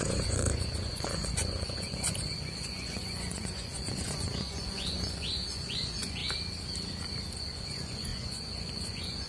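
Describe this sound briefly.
Outdoor animal sounds.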